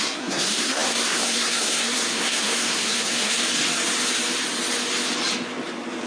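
A whiteboard eraser wiping marker ink off a whiteboard, a steady rubbing hiss that starts about half a second in and stops about a second before the end.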